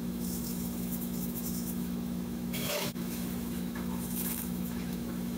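A small spoon scraping a dollop of ginger-garlic paste off onto raw chicken in a steel bowl: one short scrape a little past two and a half seconds in, with faint handling rustles, over a steady low hum.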